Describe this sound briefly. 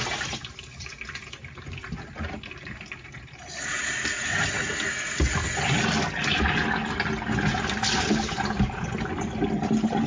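Dirty rinse water poured out of a plastic dishpan into a sink, splashing and running down the drain.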